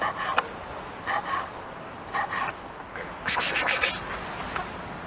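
Large kitchen knife slicing soft fish milt on a wooden cutting board: a short rasping stroke ending in a tap on the board, about once a second, three times. A louder burst of rapid ticks follows about three and a half seconds in.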